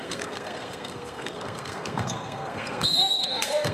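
Basketballs bouncing on a hardwood gym floor among crowd chatter, then a short, shrill referee's whistle blast about three seconds in, the loudest sound, stopping play for a call.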